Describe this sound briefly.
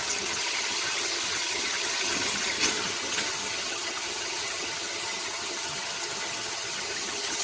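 Meat and masala sizzling in hot ghee and oil in a pot, a steady hiss that slowly eases off as fresh fenugreek (methi) leaves go in, with a few sharp clicks.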